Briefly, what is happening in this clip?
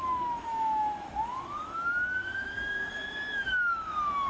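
Police vehicle sirens on wail.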